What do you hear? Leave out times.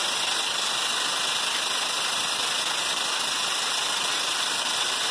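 Tesla-valve pulse jet engine running steadily and loudly, its combustion tube glowing red-hot.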